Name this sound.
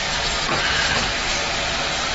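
trading cards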